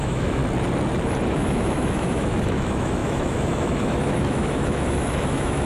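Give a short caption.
A motorcycle riding steadily at road speed: loud, even wind rush on the microphone, with the engine running underneath.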